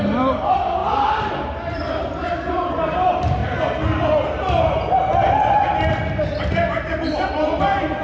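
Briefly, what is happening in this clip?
A basketball being dribbled and bounced on a gym court, mixed with players and spectators talking and calling out in an echoing hall.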